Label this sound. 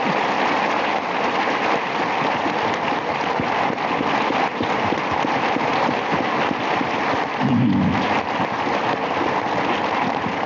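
applause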